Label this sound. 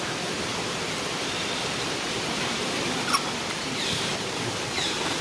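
ambient noise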